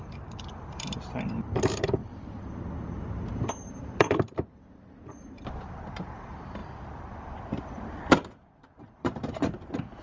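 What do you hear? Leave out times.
Scattered metallic clinks and knocks from hand tools and hardware as nuts are fitted onto the seat-mount studs in a car floor, three of them sharp and loud, over a steady low hum.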